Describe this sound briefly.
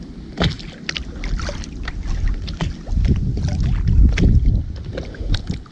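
Wind rumbling on the microphone, with scattered sharp clicks and knocks from fishing reels and tackle being worked in a small inflatable boat.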